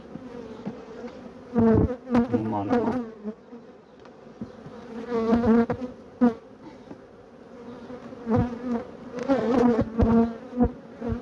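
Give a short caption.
Honey bees buzzing over an open hive: a steady hum, with louder wavering swells as bees fly close. Several sharp wooden cracks and knocks come as a division board glued down with propolis is worked loose from the hive body.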